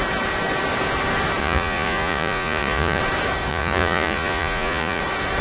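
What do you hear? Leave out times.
Electric motor and propeller of a Tek Sumo FPV flying wing, heard from its onboard camera: a steady whine over a rush of air noise.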